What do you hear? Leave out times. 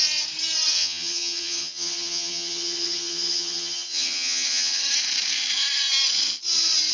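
Mini rotary grinder with a small cutting disc cutting through the plastic body of a gas lighter: a steady high whine over a grinding hiss.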